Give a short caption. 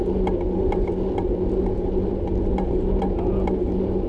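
Bicycle being ridden.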